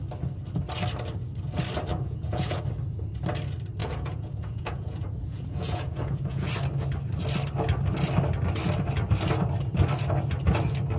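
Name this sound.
ratchet wrench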